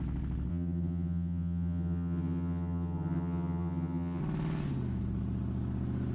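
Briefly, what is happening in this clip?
A Ford 5.4 Triton V8 runs loud through true-dual pre-cat straight pipes while the truck drives at steady speed.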